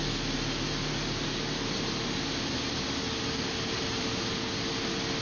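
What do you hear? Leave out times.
CNC mill's profile end mill cutting the outside shape of a 416 stainless steel recoil lug in a single pass, under high-pressure flood coolant. The sound is a steady mix of held tones and hissing spray.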